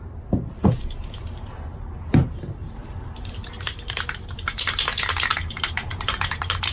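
Aerosol spray can shaken by hand, its mixing ball rattling quickly for about three seconds near the middle. A few sharp knocks come before and after as terra cotta saucers and the can are handled and set down, the loudest about one and a half seconds in.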